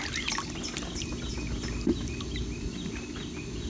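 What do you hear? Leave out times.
Pool water trickling and splashing over a steady low hum.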